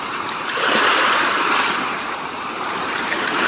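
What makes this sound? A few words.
ocean waves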